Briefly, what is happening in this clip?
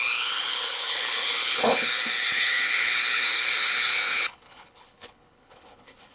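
Dremel 300 rotary tool switched on.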